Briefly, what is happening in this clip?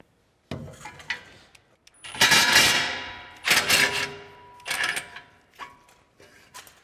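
Milwaukee M18 cordless impact wrench with a 13 mm socket hammering in short bursts on exhaust tip clamp bolts, loosening them.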